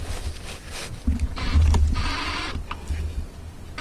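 Cordless drill running for a second or so in the middle, with knocks and handling bumps around it.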